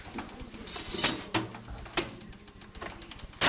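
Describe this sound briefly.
An oven door and a metal baking tray being handled: a string of sharp knocks and clatters.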